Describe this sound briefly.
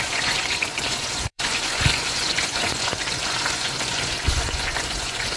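Batter-coated mushroom pieces deep-frying in hot oil in a kadai.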